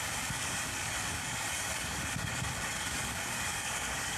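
Ground fountain firework spraying sparks with a steady hiss, with two short low pops a little past halfway.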